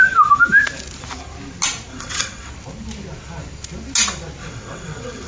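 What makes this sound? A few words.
whistle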